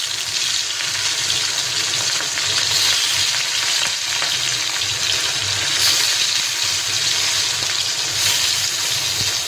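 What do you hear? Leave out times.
Turmeric-rubbed hilsa fish steaks frying in hot oil in a karahi: a steady, dense sizzle with many small crackles and pops.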